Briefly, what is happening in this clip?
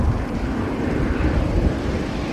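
Airbus A380 in a display flight overhead: the jet noise of its four turbofan engines is a broad, steady rush.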